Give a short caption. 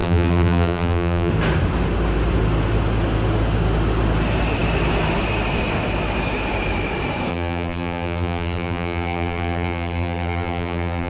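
An R142A subway train running on the rails.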